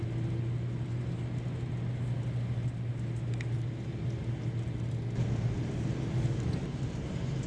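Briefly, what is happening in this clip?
Steady engine and airflow drone inside the cabin of an Airbus A330-200 on descent.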